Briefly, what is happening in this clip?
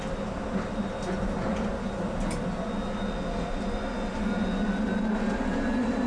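Electric tram running along the track, heard from inside the driver's cab: a steady hum, the cab air conditioning running, and a faint whine that falls in pitch and later rises again, with a few light clicks.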